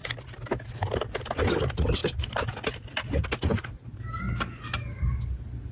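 Plastic snap-fit clips of a Xiaomi Mi Box TV box case clicking and cracking as the lid is pried open with a thin pry tool: a rapid, irregular run of sharp clicks for about four seconds, then it goes quiet.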